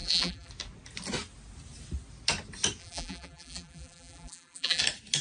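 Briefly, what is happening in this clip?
Large plastic building blocks being handled and pressed together: irregular clicks and clacks of hard plastic pieces, some in quick clusters.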